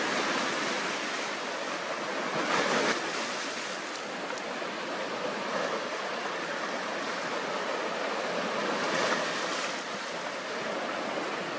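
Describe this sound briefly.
Lake Ontario waves washing in and splashing against shoreline rocks.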